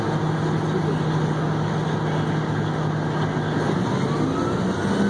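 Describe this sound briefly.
Haul truck's diesel engine heard from inside the cab, running steadily.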